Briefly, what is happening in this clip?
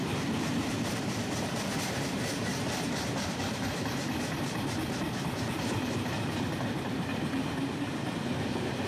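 Loaded Finnish timber freight wagons rolling slowly past: a steady rumble with wheels clacking over the rails and a faint high squeal.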